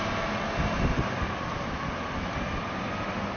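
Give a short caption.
Fire engine's Federal Signal EQ2B mechanical siren winding up and slowly coasting down.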